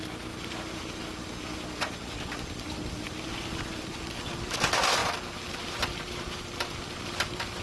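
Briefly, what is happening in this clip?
Homemade electric mountain bike running under its 24 V electric drive: a steady motor whine that wavers slightly in pitch as speed changes, over tyre noise, rattles and wind on the microphone.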